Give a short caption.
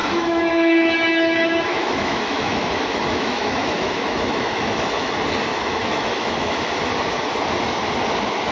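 Indian Railways passenger train rolling past on the rails with a steady rumble of coaches.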